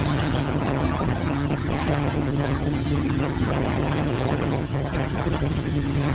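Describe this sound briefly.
Open tour boat's outboard engine running at speed with a steady hum, mixed with heavy wind buffeting the microphone and water rushing past the hull.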